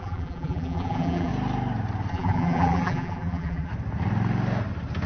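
Massimo MXU 1000 UTV's 1000cc two-cylinder four-stroke engine pulling away under throttle, its note rising and falling in about three swells as it accelerates and eases off.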